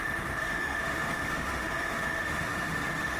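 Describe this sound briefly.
1997 Ford F-150 engine idling with a steady high-pitched whine from the belt-driven accessories. The owner takes the whine to be a bearing going bad in the idler pulley, the one pulley that reads hot.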